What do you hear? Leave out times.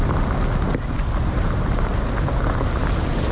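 Car driving on a gravel road: steady tyre and road noise with wind on the microphone.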